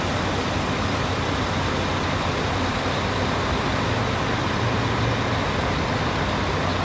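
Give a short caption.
Diesel coach engines running at idle.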